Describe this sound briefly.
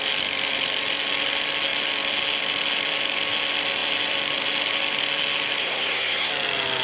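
Angle grinder with a sanding disc running steadily against a steel ring turning in a metal lathe, grinding a radius onto its face with a high, even whine.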